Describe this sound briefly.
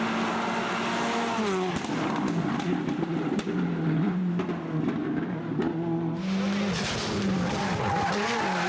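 Citroën Xsara WRC rally cars, each with a turbocharged 2.0-litre four-cylinder engine, driving flat out past the microphone in a series of passes. The engine note climbs and drops in steps as the gears change.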